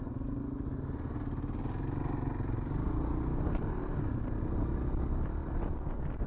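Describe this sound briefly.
Dual-sport motorcycle engine running on a dirt trail, its pitch rising and falling a few times as the throttle is opened and closed.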